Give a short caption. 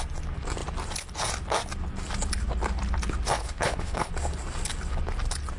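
Close-miked eating of spicy noodle soup: chopsticks lifting noodles, slurping them in, and wet chewing and lip smacks. These come as an irregular string of short clicks and smacks over a steady low hum.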